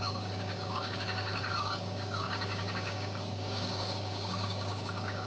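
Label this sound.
toothbrush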